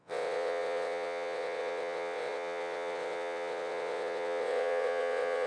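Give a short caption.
Makita cordless jigsaw cutting through a plywood template.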